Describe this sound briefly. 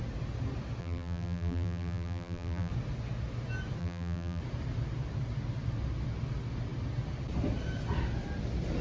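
Interior noise of a moving FrontRunner commuter rail car: a steady low rumble with occasional clicks and knocks from the wheels on the track.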